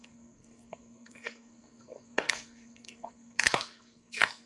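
A man gulping ice-cold water from a plastic bottle: a few separate loud swallows, the loudest about three and a half seconds in.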